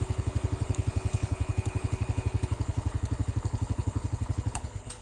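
Honda Rubicon 520 ATV's single-cylinder engine idling in neutral with an even chug of about a dozen pulses a second, then cutting out after a click about four and a half seconds in.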